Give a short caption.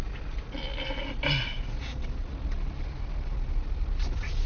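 Steady low rumble of a car's engine and tyres heard from inside the cabin while driving.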